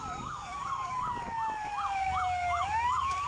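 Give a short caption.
Two emergency-vehicle sirens sounding together.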